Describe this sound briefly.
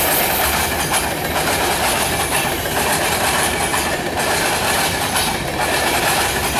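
Norfolk Southern covered hopper cars rolling past close by: a steady rumble with the wheels clattering over the rails, and a brief high-pitched wheel squeal now and then.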